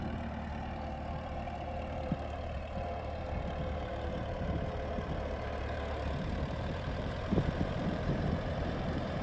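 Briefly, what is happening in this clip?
Vintage Fordson tractor's four-cylinder side-valve engine running steadily under load as it pulls a trailed plough.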